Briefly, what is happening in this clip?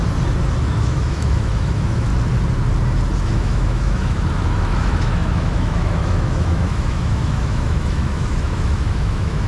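Steady low rumble of road traffic, with a few faint light clicks scattered through it.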